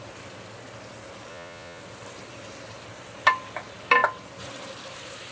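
Chicken and curry sizzling in a thick-walled pot as a wooden spoon stirs it. About three and a half seconds in, the spoon knocks against the pot three times in quick succession, each knock ringing briefly.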